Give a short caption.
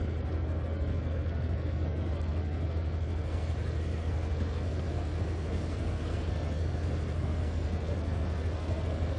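A Japan Coast Guard patrol vessel's engine machinery running: a steady low drone that holds even throughout.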